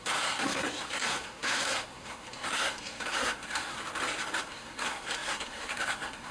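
Irregular rustling and small clicks of hair being handled as hair clips are taken out, starting about half a second in.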